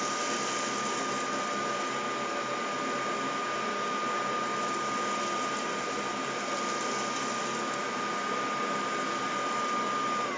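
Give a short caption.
Vintage Kirby 561 upright vacuum cleaner switched on.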